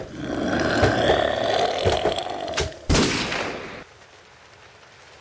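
Loud rough noise that swells and fades about once a second, cut off by a single gunshot about two and a half seconds in that rings out for nearly a second, then quiet room tone.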